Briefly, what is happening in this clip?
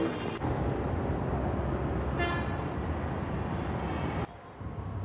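Street traffic: a steady rumble of vehicle engines.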